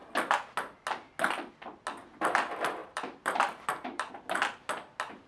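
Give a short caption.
Table tennis multi-ball drill.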